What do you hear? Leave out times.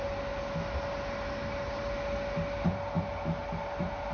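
EP07 electric locomotive moving with its coaches while shunting.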